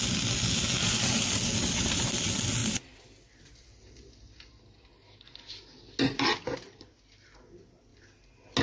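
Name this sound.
griddle sizzle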